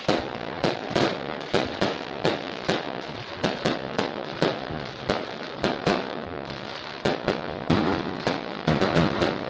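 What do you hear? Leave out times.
Fireworks and firecrackers going off without a break.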